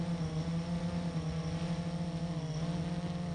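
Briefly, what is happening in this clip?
Blade 350QX quadcopter's four brushless motors and propellers humming steadily, heard from on board, the pitch wavering slightly as the motors adjust to hold a hover.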